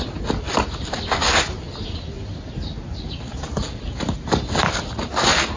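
Sneakered footsteps scuffing and crunching on a gravel ground as a boy runs in to field a slow grounder, with one sharp smack nearly five seconds in.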